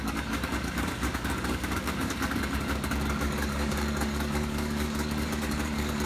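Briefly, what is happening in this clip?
1979 Yamaha Enticer 340 snowmobile's two-stroke twin engine idling steadily, freshly started.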